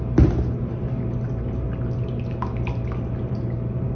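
A single sharp knock about half a second in. Then a wire whisk stirs thick gravy in a stainless saucepan, with soft wet squelching and light clicks of the whisk against the pan, over a steady low hum.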